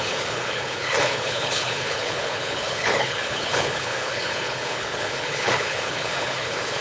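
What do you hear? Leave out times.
Loaded container wagons of a freight train rolling past: a steady rolling rumble of steel wheels on rail, with a regular clickety-clack as the wheelsets pass over rail joints.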